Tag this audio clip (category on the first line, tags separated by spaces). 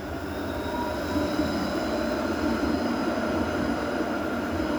Sound effects > Vehicles
Tram Transportation Vehicle